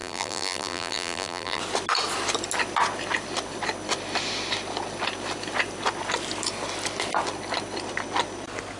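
Chopsticks clicking and scraping against a ceramic rice bowl while rice is eaten from it: irregular sharp ticks, the loudest about two seconds in, growing sparser near the end.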